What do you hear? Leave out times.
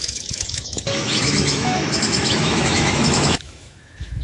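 Outdoor background noise with birds chirping, in short edited pieces.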